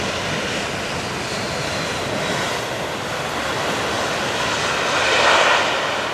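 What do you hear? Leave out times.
Jet engines of an Airbus A320-family airliner on the runway.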